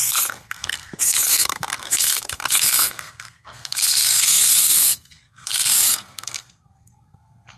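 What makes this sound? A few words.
spray can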